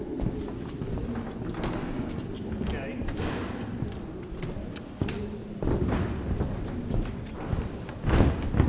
Soundscapes > Indoors
The sound of steps on the stairs. Voices in the background. Sound recorded while visiting Biennale Exhibition in Venice in 2025 Audio Recorder: Zoom H1essential